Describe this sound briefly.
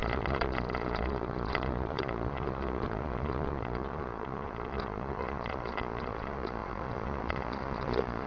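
Bicycle being ridden, its drivetrain clicking and rattling irregularly over steady wind and road noise. It sounds like a bucket of bolts: the bottom bracket is worn out, and the rear sprocket and chain are worn too.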